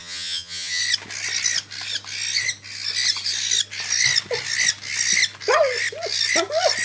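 Cockatiel squawking harshly and rapidly, about three squawks a second, during a fit caused by lead poisoning. A lower wavering vocal sound joins in near the end.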